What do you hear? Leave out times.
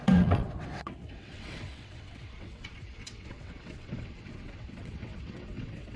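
Clattering of a round metal baking pan being handled into a tabletop convection oven.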